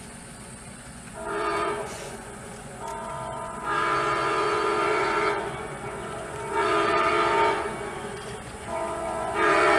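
Sound-equipped HO scale model of an EMD GP30 diesel locomotive blowing its chord horn in four blasts, the second and last the longest, over a steady low rumble.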